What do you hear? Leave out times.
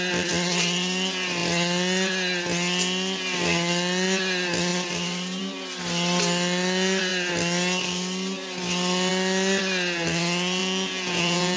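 Two-stroke brush cutter engine running at high revs under load.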